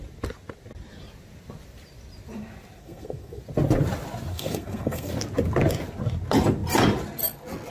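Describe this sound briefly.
Fitting a rubber pad onto the brake pedal of a John Deere riding mower: a few light clicks.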